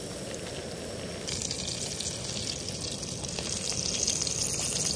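Flour-dredged squirrel pieces frying in hot oil in a cast-iron skillet, a steady bright sizzle that starts abruptly about one and a half seconds in and grows slightly louder. Before it there is only a low, steady rush.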